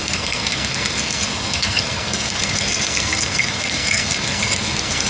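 A metal fork whisking a thin soy-based sauce in a small glass bowl, the tines clicking lightly and quickly against the glass. A faint steady sizzle of chicken frying in a pan runs underneath.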